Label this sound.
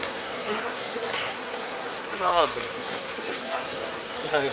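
ambience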